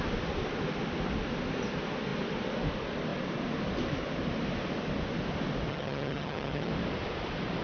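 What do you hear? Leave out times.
Steady wind rushing over the microphone, mixed with the wash of surf breaking on the beach below.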